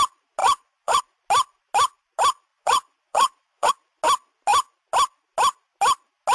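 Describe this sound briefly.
White-breasted waterhen call, a bird-lure recording.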